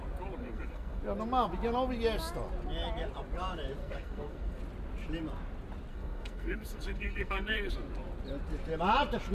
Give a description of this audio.
konversationen wartender taxifahrer an kölns touristenmeile dom - zufalls aufnahmen an wechselnden tagen, soundmap nrw: social ambiences/ listen to the people - in & outdoor nearfield recordings